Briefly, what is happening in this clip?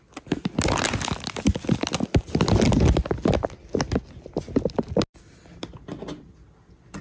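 Thin clear plastic food container crinkling and clicking as it is handled.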